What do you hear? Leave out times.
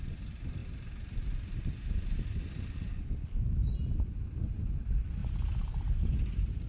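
Motorcycle on the move, its engine and road noise buried under heavy wind buffeting on the microphone.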